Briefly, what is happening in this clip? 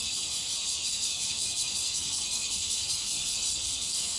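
Cicadas singing very loudly: a dense, high-pitched buzz that holds steady.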